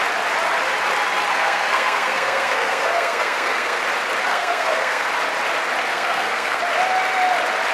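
A large crowd applauding steadily, with scattered voices calling out over the clapping.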